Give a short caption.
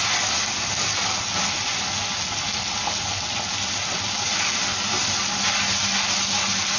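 Soaked rice frying in hot ghee with whole spices in a kadhai, sizzling steadily, with the scraping of a wooden spatula stirring it through the pan.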